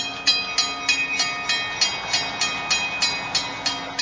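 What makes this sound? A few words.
train bell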